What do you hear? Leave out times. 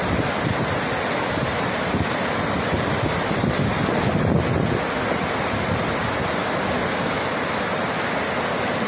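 Several small waterfalls pouring over a rock ledge into a shallow pool: a steady rush of falling and splashing water.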